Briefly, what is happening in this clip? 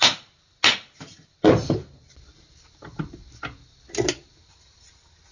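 Hand tools working a wooden axe handle.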